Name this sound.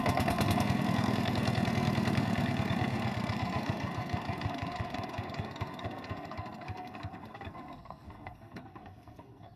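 diesel engine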